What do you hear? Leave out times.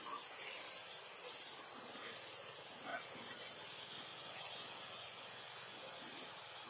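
Steady, shrill insect chorus droning without a break.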